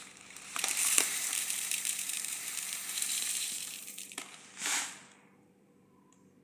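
Dry red lentils pouring from a plastic bag onto cubed potatoes in a plastic bowl: a steady hiss of grains pattering down for about three and a half seconds, with scattered clicks, then a short rustle about five seconds in.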